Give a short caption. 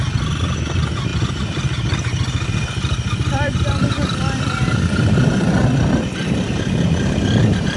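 A 110cc quad's engine running.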